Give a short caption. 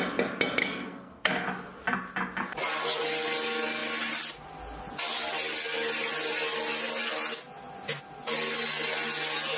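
2000-watt handheld laser rust cleaner working over rusted steel parts, a steady buzzing hiss.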